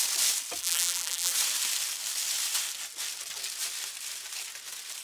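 Aluminium foil crinkling and crumpling as it is folded around potatoes, loudest in the first few seconds and then tapering off.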